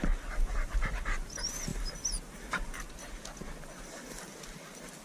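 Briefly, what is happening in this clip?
A hunting dog panting in quick short breaths close by, with scattered knocks of footsteps on stone.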